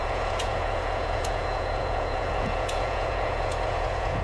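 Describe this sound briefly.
Diesel freight train running: a steady low engine drone.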